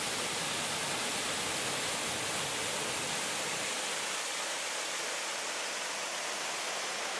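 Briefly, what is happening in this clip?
Small waterfall and the rocky brook below it rushing steadily: a full, even hiss of falling and tumbling water.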